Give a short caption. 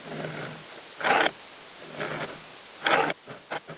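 Knife blade drawn through a Fiskars Xsharp sharpener's ceramic grinding wheel in knife mode, a gritty scrape on each pass.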